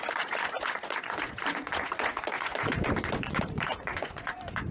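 A small group of people clapping their hands in quick, irregular claps, applauding a shot at goal in an amateur football match. The clapping stops near the end.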